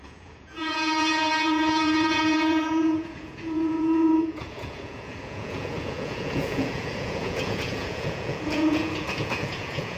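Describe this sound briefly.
DEMU train horn sounding three blasts on one pitch.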